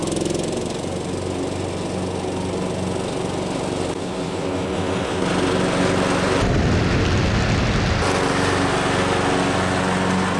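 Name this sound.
lawn mower engine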